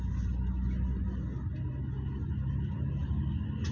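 Steady low rumble of a moving road vehicle heard from inside the cabin, engine drone and road noise, with a short click near the end.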